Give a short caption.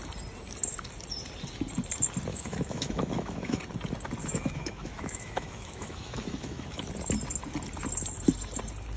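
A cavapoo and her puppies eating from a stainless steel bowl: irregular wet chewing and licking, with knocks of the metal bowl as it is pushed about on paving.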